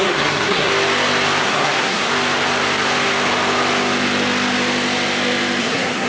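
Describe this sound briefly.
Disc wood chipper running with a steady hum.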